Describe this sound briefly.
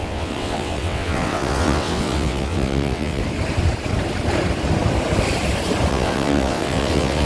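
Sea waves breaking and washing over a rocky shore, a continuous rush of surf that swells irregularly.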